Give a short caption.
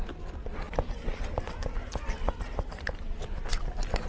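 Close-miked eating of spoonfuls of creamy tiramisu mousse cake: mouth smacks and chewing, heard as an irregular run of many small clicks.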